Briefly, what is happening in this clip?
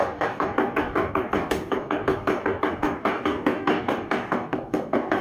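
A hand tool working the plywood.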